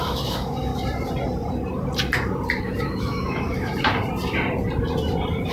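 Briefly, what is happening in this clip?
Sharp clicks and clacks of a roller mosquito-mesh screen's bar moving in its window frame.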